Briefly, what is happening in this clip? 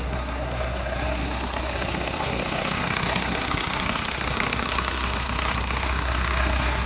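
Ford 6610 tractor's four-cylinder diesel engine running steadily at idle, with the rear PTO engaged and turning.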